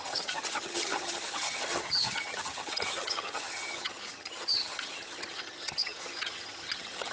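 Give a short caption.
Long-haired German Shepherd panting, with many short sharp clicks and ticks scattered through the breathing.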